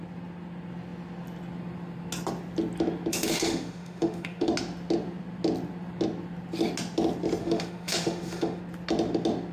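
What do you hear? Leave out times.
Metal spatula scraping and clanking against a metal kadhai while stirring and scooping a thick chicken masala.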